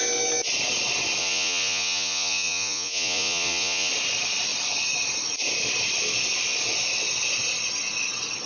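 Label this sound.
vehicle lift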